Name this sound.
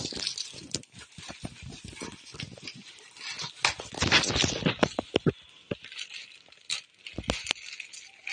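plastic bag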